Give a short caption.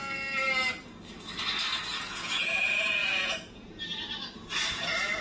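Sheep bleating.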